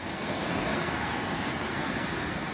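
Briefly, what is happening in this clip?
Open sea water noise: a steady wash of waves.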